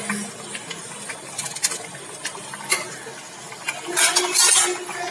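Thick tamarind-based bean and brinjal gravy boiling in the pot: scattered small pops and plops of bursting bubbles, with a louder cluster of pops about four seconds in.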